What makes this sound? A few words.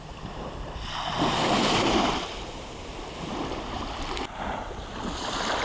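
sea waves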